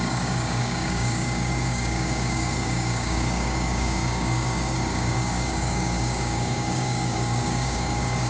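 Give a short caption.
Steady, loud hum of running refrigeration rack compressor machinery, with several steady tones over a low drone.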